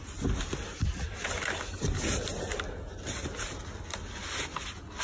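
Handling noise from a new, not-yet-run top-handle chainsaw being turned over and set down on a fabric seat: scattered light knocks, rubbing and small clicks of its plastic housing, with one sharper click about four seconds in.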